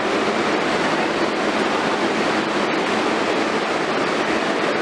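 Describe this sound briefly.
Steady subway noise around an R142A train standing at the platform with its doors open: a constant, even rumble and hiss with no distinct knocks, chimes or changes.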